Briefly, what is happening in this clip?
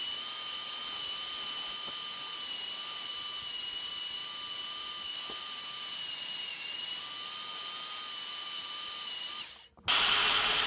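Electric shop tools in turn.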